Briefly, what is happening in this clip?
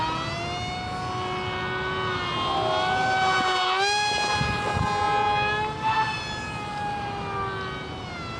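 Whine of a micro RC delta wing's 8mm motor spinning a small direct-drive prop in flight: a high tone with many overtones whose pitch rises and falls, swelling louder several times as the plane comes close.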